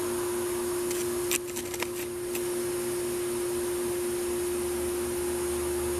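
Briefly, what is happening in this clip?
A steady mechanical hum with one constant low tone.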